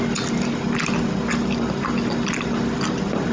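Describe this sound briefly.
Crisp hard-shell corn taco being bitten and chewed close to the microphone: a dense, irregular stream of sharp crunches and crackles, over a steady low hum.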